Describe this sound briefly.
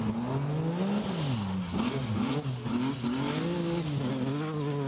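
Several rally cars at full throttle, one after another in short clips joined by abrupt cuts: engines revving hard, rising through each gear and dropping sharply at each shift and lift-off. A Porsche 911 GT3 rally car is among them.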